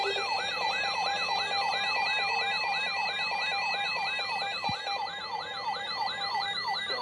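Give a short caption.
Several weather alert radios sounding their warning alarms together for a severe thunderstorm warning.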